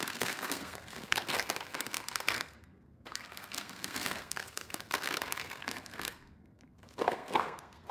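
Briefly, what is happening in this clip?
Plastic snack bags and granola-bar wrappers crinkling in short, irregular bursts as they are handled and set into a woven basket, with brief pauses between.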